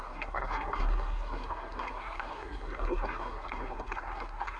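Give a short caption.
Kayak paddling: water splashing and trickling off paddle blades and lapping against the hull in irregular little splashes, over a steady low rumble.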